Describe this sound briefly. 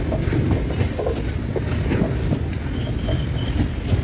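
Train rolling along the track, heard from an open coach doorway.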